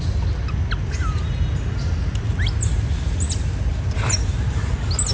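Scattered short, high-pitched chirps, each quickly rising or falling in pitch, a dozen or so over several seconds, above a steady low rumble.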